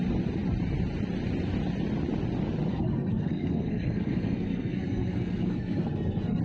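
Wind blowing across the microphone: a steady low rumble.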